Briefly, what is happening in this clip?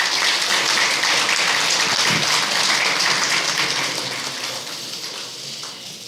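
Audience applauding.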